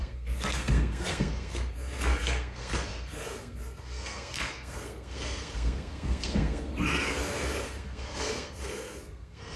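A weightlifter's heavy, forceful breathing between and through barbell reps: rapid hard breaths in and out, about two a second, easing off near the end. A sharp knock right at the start is the loudest sound.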